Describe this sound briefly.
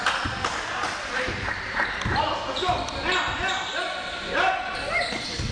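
A basketball being dribbled on a gym floor, with sneakers squeaking as players cut and drive, over the chatter and shouts of players and spectators in the gym.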